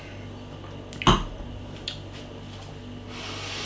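A man's quiet mouth sounds while tasting a sip of beer: a few small lip and tongue clicks over a low steady room hum, a single thump about a second in, and a breath near the end.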